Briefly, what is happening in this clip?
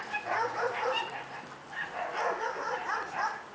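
Two miniature dachshund puppies play-fighting.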